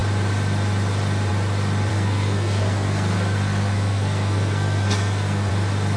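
Steady low hum of the vacuum RF body-contouring machine running, with a regular pulsing undertone and a faint click about five seconds in.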